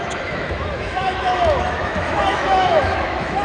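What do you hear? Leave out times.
A basketball dribbled on a hardwood court in a large arena, mixed with the talk of spectators in the stands.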